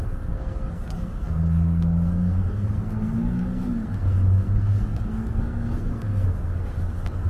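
A motor vehicle's engine on the road alongside. A low hum comes in about a second in and rises in pitch twice as the vehicle accelerates, then fades near the end.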